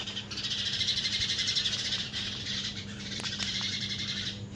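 Many small birds chirping rapidly and continuously in a busy chorus, easing off briefly near the end, over a steady low hum.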